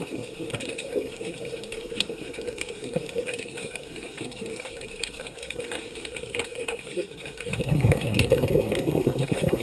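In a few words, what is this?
underwater water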